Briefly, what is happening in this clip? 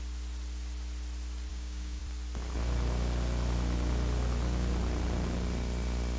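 Steady electrical hum with hiss from a VHS tape's blank lead-in during playback.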